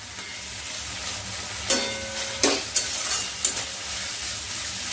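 Vegetables and sauces sizzling in a wok while a metal spatula stirs and scrapes the pan, with a few sharp clinks of spatula on metal between about two and three and a half seconds in.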